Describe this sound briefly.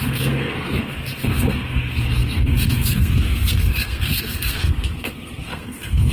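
Knife cutting and scraping along a tuna's back through skin and flesh: irregular soft rubbing with small clicks, as a strip of fin and meat is worked loose by hand.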